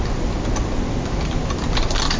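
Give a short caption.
Computer keyboard being typed on: a couple of lone clicks.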